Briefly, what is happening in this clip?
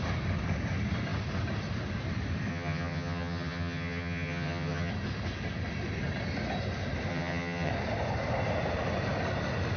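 CN freight train's cars rolling past close by, a steady rumble with the clatter of wheels over the rails.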